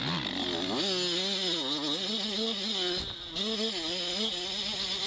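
Yamaha 85cc two-stroke motocross bike's engine revving hard under way, heard onboard, its pitch climbing steeply about a second in and then rising and falling with the throttle. The revs drop briefly about three seconds in before picking up again.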